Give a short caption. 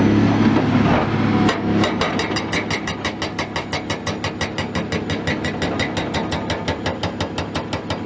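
Hydraulic breaker hammer on a Caterpillar 345B excavator pounding rock and concrete in a fast, even stream of blows.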